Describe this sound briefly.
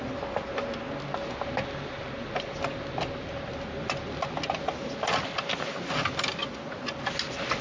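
Irregular clicks, taps and rustles from a fabric privacy shower curtain being hung and fastened along the top of a vehicle's side, with a faint steady tone underneath.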